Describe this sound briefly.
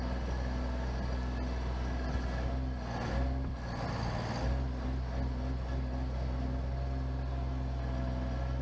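Bobcat MT85 mini track loader's diesel engine running steadily under load as its bucket works dirt from a tipped dump-truck bed.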